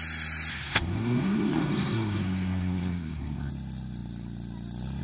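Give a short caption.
Portable fire pump's engine running hard.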